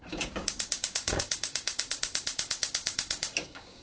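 Gas hob's spark igniter clicking rapidly as the burner under a saucepan of water is lit, about ten sharp clicks a second for roughly three seconds, stopping shortly before the end.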